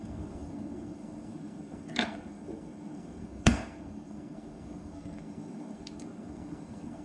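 Two sharp taps about a second and a half apart, an egg's shell being cracked against a hard edge, over a steady low hum.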